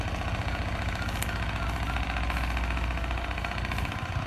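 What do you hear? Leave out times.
A motor running steadily, with a low rumble underneath that swells and fades.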